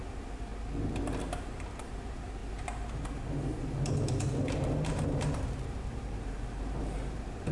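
Computer keyboard keystrokes, a few scattered clicks at a time with pauses between, as a terminal command is typed slowly.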